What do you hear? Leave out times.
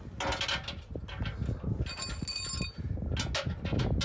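Bolts and hand tools clinking against a zinc-plated steel skid plate as it is bolted up.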